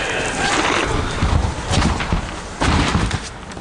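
Dull thuds of a gymnast's run-up and flip on a sprung tumbling track, ending in a heavier thud of landing on a soft mat about three seconds in.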